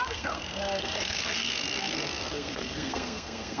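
Mountain bikes riding past on wet grass, their tyre noise swelling about one and a half seconds in as they go by.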